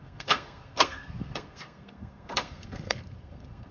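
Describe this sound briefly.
A series of sharp knocks and clanks, about six.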